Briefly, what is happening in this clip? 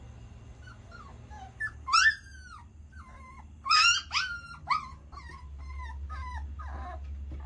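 Dogs whimpering and yipping in many short, high, wavering cries scattered throughout.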